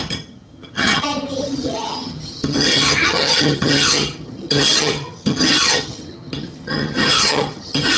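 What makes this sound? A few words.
file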